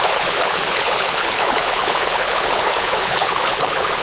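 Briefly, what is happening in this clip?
Heavy rain pouring steadily onto wet brick paving: an even splashing hiss with individual drops ticking through it.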